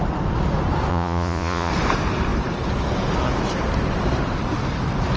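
Steady wind rumble on the microphone over the rush of a strong current running through a canal.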